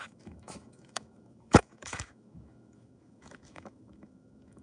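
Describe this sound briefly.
Scattered knocks and clicks.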